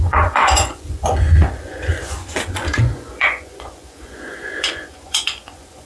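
Light kitchen handling sounds: a few dull thumps and short clicks as a small bowl and a metal teaspoon are set down on a wooden cutting board and an olive-oil bottle is uncapped. The sounds are scattered and sparse, trailing off in the last second or so.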